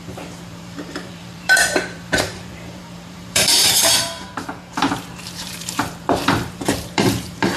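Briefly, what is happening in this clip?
Pasta being stirred and tossed in a pan.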